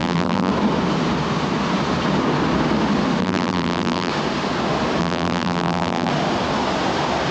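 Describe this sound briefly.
Hurricane-force wind and heavy rain blowing hard: a steady, dense rush of noise with no let-up.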